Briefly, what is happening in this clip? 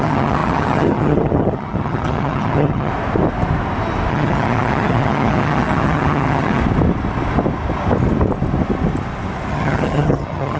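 City street traffic heard from a moving open pedicab: cars and taxis running close by, with a steady rush of road noise.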